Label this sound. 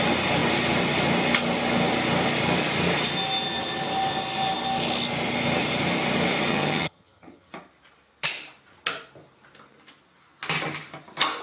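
table saw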